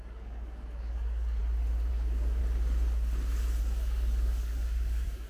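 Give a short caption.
Wind buffeting the microphone.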